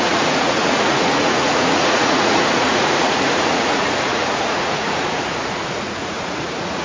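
Steady rushing of sea water churning along the hull of a moving cruise ship, easing a little in the last few seconds.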